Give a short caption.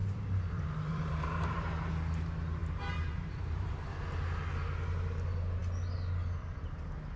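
Intermittent metallic clicks and clinks of hand tools and pliers working wires into a breaker panel, with a few sharper clicks.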